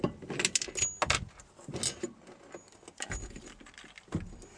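Irregular clinks and rattles of small metal hardware being handled while the rear-view mirror mount is taken off the windshield, with a few duller knocks.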